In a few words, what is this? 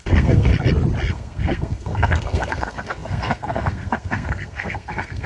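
duck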